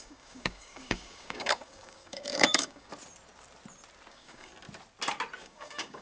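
Handling noise from a camera carried against clothing: rustling with a string of sharp knocks and clinks, the loudest about two and a half seconds in and another cluster near the end.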